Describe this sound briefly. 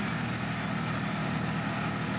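Sonalika DI-50 RX tractor's diesel engine running at a steady low pitch as the tractor drives slowly through a flooded, muddy paddy field, heard close up from the driver's seat.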